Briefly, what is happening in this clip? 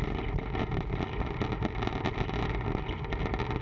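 TEM2 diesel shunting locomotive running steadily on the move, a constant engine drone with no change in pitch or load, picked up on an action camera's microphone.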